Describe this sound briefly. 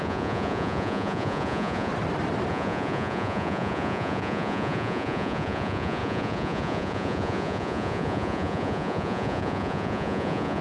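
Steady roar of ocean surf breaking on a beach.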